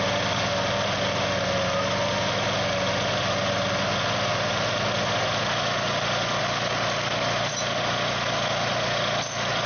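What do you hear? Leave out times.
Small gasoline engine powering a hydraulic pile-hammer rig, running steadily, with a few sharp knocks scattered through.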